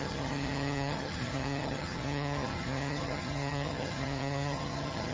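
Stihl two-stroke chainsaw cutting through a log, its engine pitch dipping and recovering about every two-thirds of a second as the chain loads in the wood.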